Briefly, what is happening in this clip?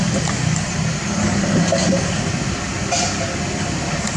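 Steady low hum of an idling engine, with a few faint clicks.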